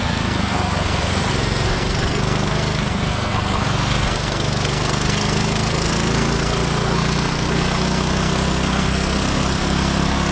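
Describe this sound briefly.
Go-kart engine running hard, heard from on board the moving kart, its pitch rising and falling as it accelerates and lifts off, with wind and road noise underneath.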